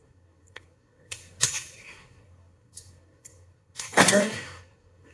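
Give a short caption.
Metal spoon clinking and scraping against a stone mortar and a glass bowl as sauce is spooned across: scattered sharp clinks and knocks with quiet gaps.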